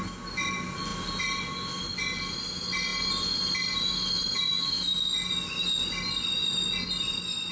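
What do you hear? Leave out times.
A slow passenger train pulls past a platform, its locomotive engine running with a steady low hum.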